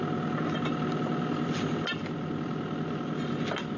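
Bobcat E50 mini excavator's diesel engine idling steadily, with three sharp metallic knocks, one about one and a half seconds in and one near the end, as pry bars strike and lever the steel-cored track over the front idler.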